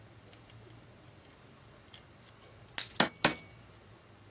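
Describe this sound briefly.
Small metal clicks and clinks from a precision screwdriver working the screws out of a folding knife's handle scale, with a low steady hum underneath.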